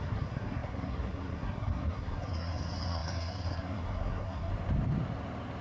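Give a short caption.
An engine running steadily.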